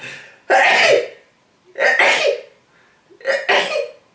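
A woman coughing three times behind her hand, each cough a short, loud burst with a pause between.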